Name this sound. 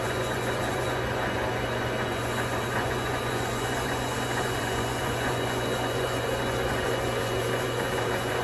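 lathe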